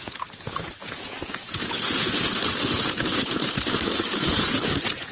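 A dog chewing a chew stick, with irregular crunching and crackling bites that grow busier about one and a half seconds in.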